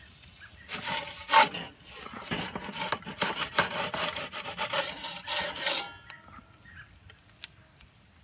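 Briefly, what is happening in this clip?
Camera handling noise.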